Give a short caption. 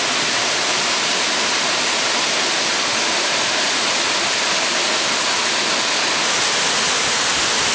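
Steady rushing water, like a stream or waterfall, an even hiss with no let-up.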